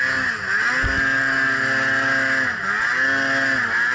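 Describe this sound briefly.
Ski-Doo Summit 800 E-TEC snowmobile's two-stroke twin engine revving up and down repeatedly under load in deep snow.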